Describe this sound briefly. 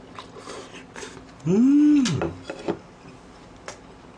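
Close-miked chewing with wet mouth smacks and sharp clicks.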